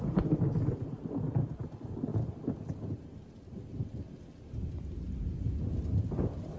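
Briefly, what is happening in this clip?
Thunder from a supercell rumbling low and continuously.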